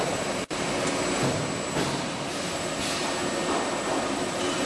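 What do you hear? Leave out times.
Machinery of a single-wall corrugated plastic pipe extrusion line running: a steady mechanical hum with one constant tone and hiss.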